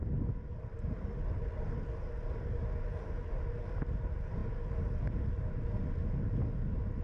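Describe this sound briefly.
Heavy wind buffeting on a handlebar camera's microphone from a bicycle moving at speed.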